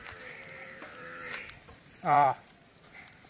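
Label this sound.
livestock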